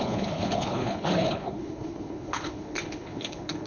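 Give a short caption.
Wooden toy subway car handled and set on toy train track.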